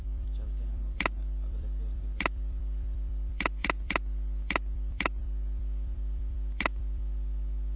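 Computer mouse button clicking nine times at irregular intervals, each click followed by a softer release tick, with three quick clicks in a row near the middle. A steady low hum runs underneath.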